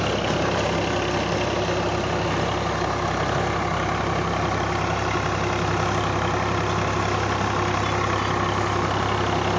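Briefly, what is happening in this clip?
Swaraj 855 FE tractor's diesel engine running steadily under load while it drives a rotavator that churns through paddy stubble.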